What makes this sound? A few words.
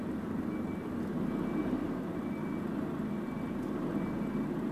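truck engine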